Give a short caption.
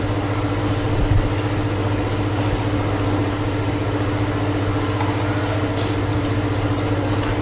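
A steady low hum with several constant tones throughout.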